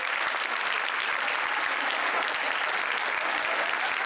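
Audience in a hall applauding: a dense, steady clatter of many hands clapping.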